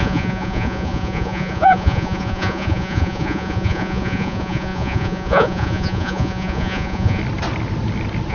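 Baby monkey giving two short high squeaks about four seconds apart while sucking milk from a bottle; the second one rises in pitch. A steady low rumble runs underneath.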